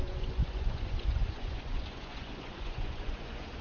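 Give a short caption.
Shallow mountain stream running over stones and gravel, a steady rushing babble.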